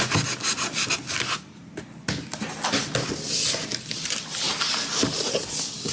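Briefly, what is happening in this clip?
Cardboard shipping box being handled and opened by hand.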